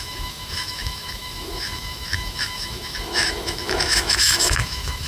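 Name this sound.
spatula scraping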